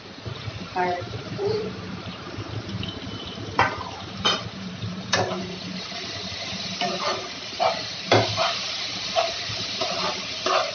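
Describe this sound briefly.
Onions and green chillies sizzling in oil in a nonstick kadai while a steel spatula stirs and scrapes through them, with repeated sharp knocks of the spatula against the pan.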